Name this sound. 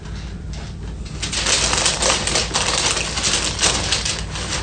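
paper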